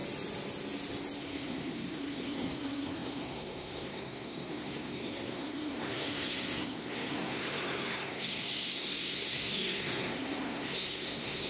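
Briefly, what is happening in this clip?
CNC router spindle running and its bit cutting shallow grooves into a board: a steady high-pitched whine and hiss over a low hum.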